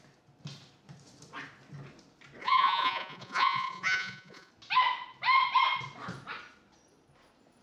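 Puppies yipping and barking in play: a quick run of about six high-pitched yaps in the middle, with fainter knocks and scuffles before them.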